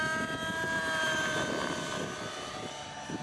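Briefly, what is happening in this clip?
Align T-Rex 600 Nitro radio-controlled helicopter's glow engine and rotor whine in flight. The pitch swings up and down again and again through 3D aerobatic manoeuvres.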